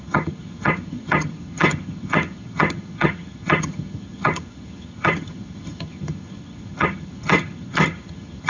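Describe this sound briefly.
A kitchen knife chops on a plastic cutting board, cutting red chilies and garlic.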